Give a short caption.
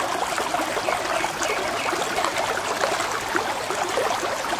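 Shallow forest stream trickling over pebbles and stones, a steady sound of running water.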